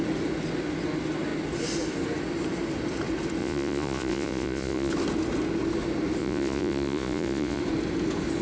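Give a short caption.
Steady, low cabin rumble inside a Boeing 737-800 as it taxis, with the engines running at taxi power and the airframe rolling along the taxiway.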